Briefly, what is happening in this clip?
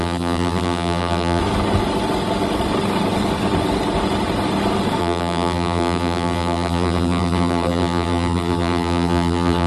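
Electric mixer-grinder motor running steadily, its blade grinding roasted sesame seeds and jaggery into a sticky paste in the jar. The sound is an even, unbroken drone with a low hum.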